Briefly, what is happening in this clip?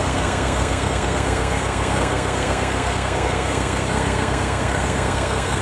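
Kubota DC-93 combine harvester's diesel engine running steadily at an even pitch as the machine crawls forward on its tracks.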